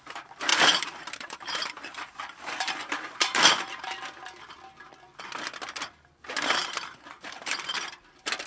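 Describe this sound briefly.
Empty glass bottles clinking and knocking against each other, heard from a distance, in irregular clusters of sharp clinks with brief gaps between.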